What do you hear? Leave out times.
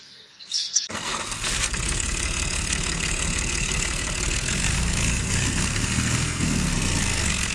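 A motor runs steadily and loudly.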